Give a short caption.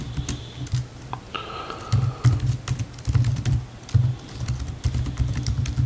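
Typing on a computer keyboard: irregular keystroke clicks in quick runs, with short pauses between them.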